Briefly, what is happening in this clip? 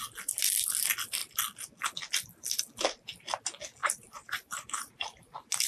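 Close-miked eating sounds: a person chewing food in the mouth.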